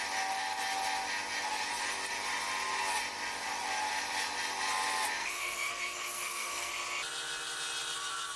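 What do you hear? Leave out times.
Wood lathe running while a hand-held gouge cuts a spinning wood spindle: a steady hiss of cutting over the lathe's hum. The sound shifts abruptly several times and turns more uneven and scratchy.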